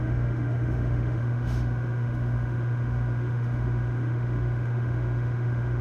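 Steady low electrical hum at an even level, with a faint thin higher tone above it.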